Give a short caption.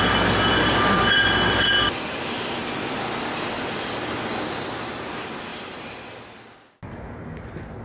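Workshop machinery running loudly with a steady high metallic squeal over a low hum.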